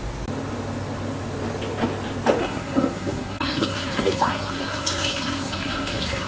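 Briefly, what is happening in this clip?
Ninja Coffee Bar coffee maker brewing: a low hum.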